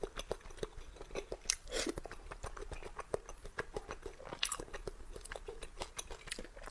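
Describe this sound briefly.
A person chewing and slurping instant noodles in spicy broth.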